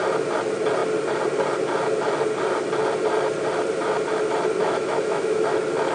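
Steady hiss and static from a video monitor's speaker, even throughout with no distinct sounds standing out.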